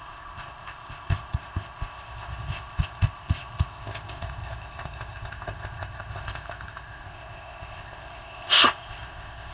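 Light clicks and taps as a smartwatch is handled and set down on a hard surface, then a faint steady low hum. About eight and a half seconds in, a short, loud burst of hiss.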